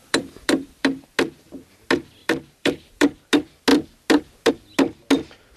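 Claw hammer driving nails into the wooden boards of a transition beehive box: a steady run of about sixteen blows, roughly three a second.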